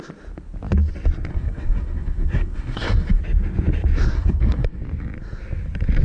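A man panting hard with repeated heavy breaths while hiking uphill on a rocky trail, out of breath from exertion at high altitude, over a low rumble on the microphone.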